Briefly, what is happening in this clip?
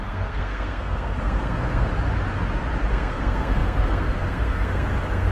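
Steady city traffic noise, a low rumble throughout.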